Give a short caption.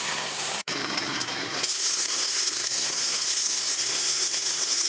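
Tractor engine running steadily while a hydraulic vineyard sweep spins its rubber fingers along the vine row, with a steady high hiss over the engine.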